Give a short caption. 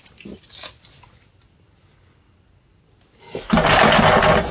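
Old iron-on covering film (Monokote-type plastic) being scraped and peeled off a balsa RC plane wing with a blade: four rasping strokes with small ticks between.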